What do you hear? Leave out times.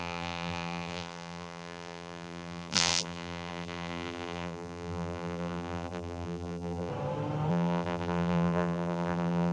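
Inside a moving city bus.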